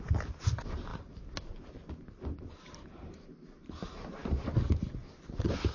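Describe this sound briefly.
A Boston terrier romping on a sofa and rug: paws scrabbling and thumping in irregular scuffles and knocks as it jumps about.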